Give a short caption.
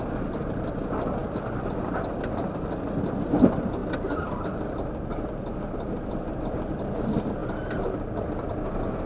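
Lorry's diesel engine running steadily at road speed, heard from inside the cab as a steady drone.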